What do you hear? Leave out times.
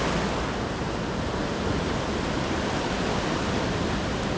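Sea surf: waves breaking and washing up on the shore as a steady rush of noise.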